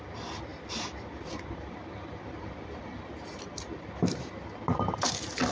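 A spoon scraping in a plastic tub of set jelly, faint at first, with a few sharper knocks and clatters against the tub near the end.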